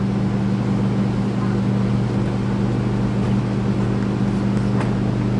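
Steady low hum of electric shop fans, with a couple of faint clicks of small parts being handled near the end.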